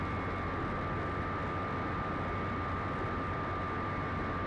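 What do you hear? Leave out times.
Radio-controlled model airplane's motor and propeller running at steady throttle, heard from a camera riding on the plane: one steady high whine over constant airflow rush on the microphone.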